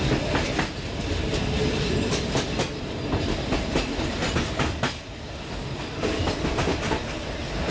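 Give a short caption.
Bogies of a TE89 double-decker passenger coach rolling at speed over jointed track: continuous rumble with a steady run of clickety-clack from the rail joints.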